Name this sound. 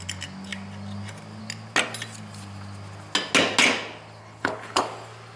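clutch parts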